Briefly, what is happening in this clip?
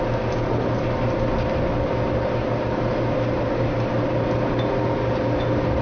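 Steady mechanical hum of workshop equipment.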